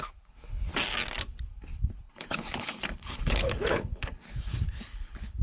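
Irregular rustling and scraping of leather work gloves handling a rope, with a glove being pulled off near the end.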